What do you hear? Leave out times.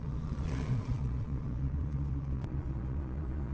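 Car road noise and engine hum heard from inside the moving car's cabin, a steady low rumble. Several brief swells of noise rise and fade over it as oncoming cars pass.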